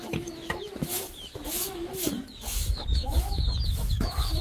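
Hens clucking, with one drawn-out call at the start, while small birds chirp rapidly in the background and a few sharp clicks sound.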